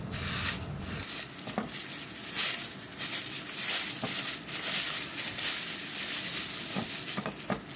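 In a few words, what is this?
plastic bag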